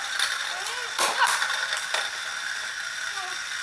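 Plastic Beyblade Burst spinning tops clashing in a plastic stadium: one sharp crack about a second in, then two smaller clacks.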